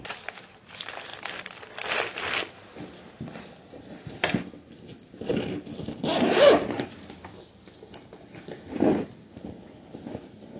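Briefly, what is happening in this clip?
Rummaging through a handbag: rustling, scraping and the clatter of items being shifted about, in irregular bursts with short pauses.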